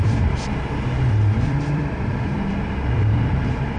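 Bentley Continental GT Speed's W12 engine running at low revs as the car creeps backwards, heard from inside the cabin as a steady low rumble.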